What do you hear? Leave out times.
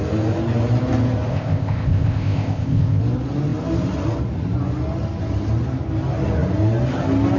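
Several six-cylinder demolition derby cars' engines running and revving together, their pitches rising and falling over one another, with crowd noise behind.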